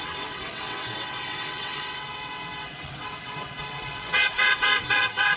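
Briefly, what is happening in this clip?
School bus horn honking: a long steady honk.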